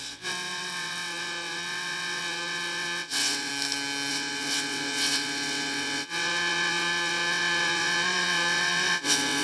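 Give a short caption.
A pulsed MIG welding arc on a Migatronic machine buzzing steadily. The audio switches several times between PowerArc Pulse and regular pulse welding, which buzz at different pitches.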